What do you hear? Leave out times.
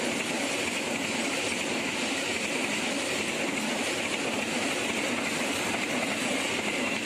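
Passenger train passing at speed over a level crossing.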